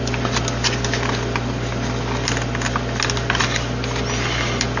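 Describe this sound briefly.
Fingers handling the plastic underside of a Logitech G602 mouse while pressing its adhesive foot pads back on: small, irregular clicks and taps, over a steady low hum.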